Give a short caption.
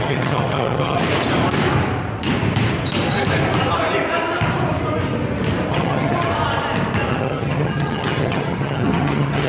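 Basketballs being dribbled on a hardwood gym floor, repeated bounces echoing in a large hall, with voices in the background.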